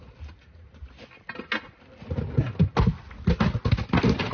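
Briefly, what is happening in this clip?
A large boulder scraping and knocking over bedrock and loose stones as a trail crew levers it slowly downslope with a steel rock bar. A few knocks come early.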